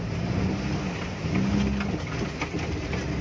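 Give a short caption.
Off-road 4x4's engine revving up and down under load as it climbs a rocky dirt slope, heard from inside the cab, with a few sharp knocks.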